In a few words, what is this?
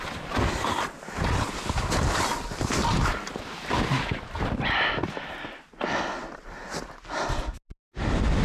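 wind noise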